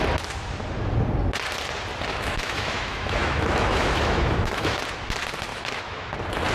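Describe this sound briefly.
A whip cracked over and over in fast runs of sharp cracks, with short gaps between the runs.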